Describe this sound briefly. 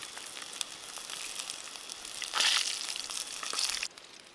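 Snake pieces frying in oil in a pan.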